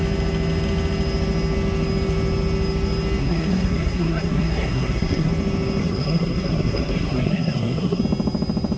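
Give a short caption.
A helicopter's engine and rotor heard from inside the cabin in flight: a steady drone with a constant whine over a low rumble.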